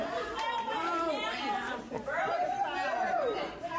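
Several people talking over one another: loud, indistinct chatter in a room.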